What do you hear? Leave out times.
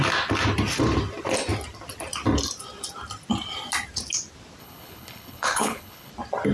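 Close-miked chewing of a mouthful of jollof rice: wet mouth clicks and smacking in uneven bursts.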